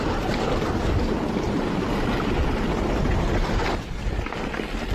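Mountain bike rolling through a shallow rocky stream: rushing, splashing water and tyre noise, with wind on the microphone. About four seconds in the water noise stops and it turns quieter, with a few light ticks of tyres on a dry dirt trail.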